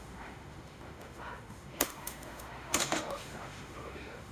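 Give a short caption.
Scissors snipping through plastic zip ties on a plastic toy shell.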